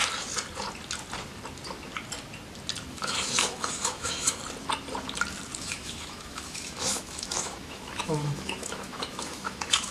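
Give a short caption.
Close-miked eating sounds of a person chewing and biting grilled chicken dipped in chili sambal, eaten by hand. They come as irregular wet clicks and smacks throughout.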